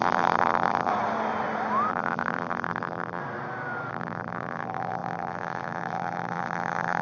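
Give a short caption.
Police car sirens wailing, several at once, with swells of vehicle noise as the cars pass.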